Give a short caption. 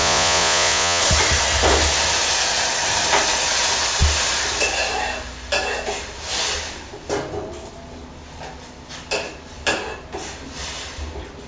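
Hot water pouring into a pressure cooker of ghee-roasted broken wheat (dalia) and moong dal, hissing and sizzling loudly as it hits the hot grains.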